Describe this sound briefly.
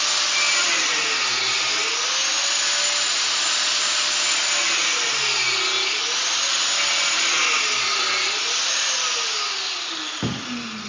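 Corded angle grinder cutting down the side of a small electric motor clamped in a vise. Its whine dips in pitch each time the disc bites under load and recovers between passes. The disc is cutting through the motor's steel band to free the copper winding.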